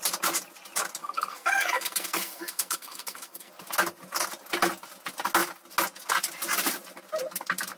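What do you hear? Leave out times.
Ceiling panels being pried and pulled down by hand: a steady run of irregular cracks, snaps and knocks as the cladding breaks away from the joists.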